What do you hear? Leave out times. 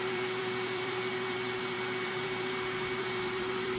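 A small electric blower fan running steadily, with a constant whir and a steady hum.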